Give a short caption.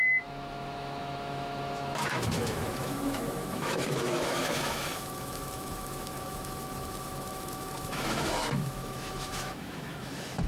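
Panasonic Bistro oven-range sounding five short, evenly spaced beeps, the signal that its grill cycle has finished, over the hum of its fan.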